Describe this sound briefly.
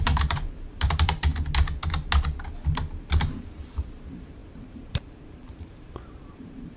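Typing on a computer keyboard.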